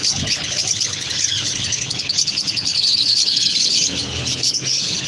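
Dense chorus of caged small birds, budgerigars among them, twittering and chattering continuously, busiest about the middle.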